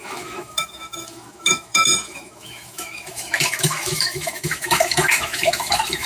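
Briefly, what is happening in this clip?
Wire whisk beating a thin curry sauce in a ceramic mixing bowl.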